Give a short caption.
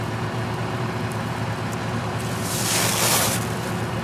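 International 856 tractor's diesel engine idling steadily, with plastic bale-wrap film crinkling and rustling as it is pulled and stretched off the wrapper's roll by hand.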